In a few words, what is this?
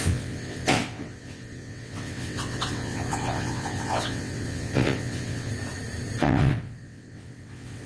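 water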